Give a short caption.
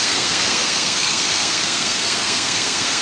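Muddy floodwater rushing and churning in a swollen river in flash flood, a loud, steady noise that holds unchanged throughout.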